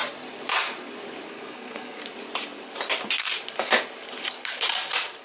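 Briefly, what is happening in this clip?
Clear packing tape being handled and pressed onto a wooden block: irregular short, sharp crackles and clicks in three bursts, with near silence between them.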